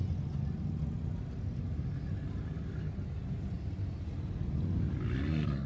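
Sports car engines rumbling at low speed as the cars pull away one after another, with one engine revving up and back down about four and a half seconds in.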